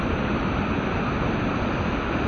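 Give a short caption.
Muddy floodwater rushing steadily over a washed-out road, spilling over the broken asphalt edge like a small waterfall.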